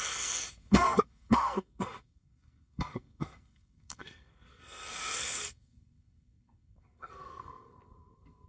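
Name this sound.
smoker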